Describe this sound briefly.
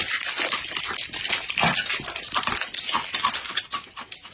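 Thin plastic snack wrappers crinkling and tearing as they are opened, mixed with the crunch of crisp fried spinach dough twists (mahua) being bitten and chewed. The crackling is dense and goes on almost without pause.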